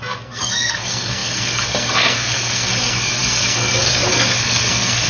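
A steady stream of water running, filling a dog's water bowl; it starts about half a second in.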